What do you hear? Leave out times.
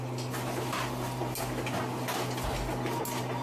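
Samsung Eco Bubble front-loading washing machine tumbling a mixed load in the wash phase: a steady low motor hum with irregular light clicks and clinks from the load turning in the drum.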